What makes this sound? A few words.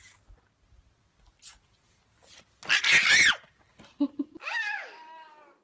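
horse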